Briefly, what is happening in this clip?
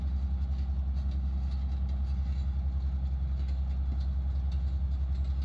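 Large crawler bulldozer's diesel engine running steadily as the machine works, a deep, even drone, with a faint thin whine coming and going over it.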